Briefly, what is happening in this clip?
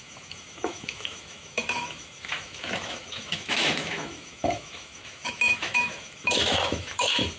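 Metal spoon clinking and scraping against an earthenware mortar while a chopped mushroom salad is stirred. It starts with a few light taps.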